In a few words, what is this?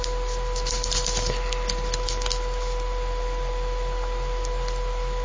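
wrapper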